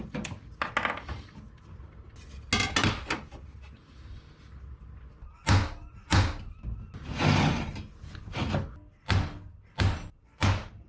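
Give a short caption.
Irregular knocks and taps of a brass instrument panel and a plastic layout square being shifted and set down on a wooden workbench while hole positions are marked out.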